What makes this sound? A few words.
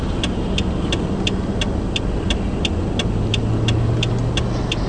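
turn signal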